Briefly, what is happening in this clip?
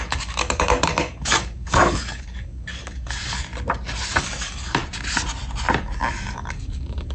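Pages of a hardcover picture book being opened and turned by hand.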